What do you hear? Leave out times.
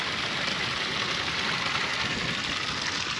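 A small mountain stream running over rocks in a steady, hissing rush that grows gradually louder through the clip.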